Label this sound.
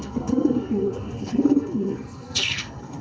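pigeon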